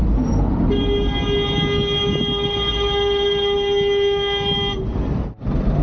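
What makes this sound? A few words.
vehicle horn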